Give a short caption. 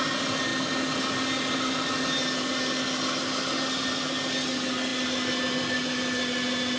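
Electric meat grinder with a juicer attachment running steadily, a constant motor hum, as tomatoes are pushed through it and pressed into juice.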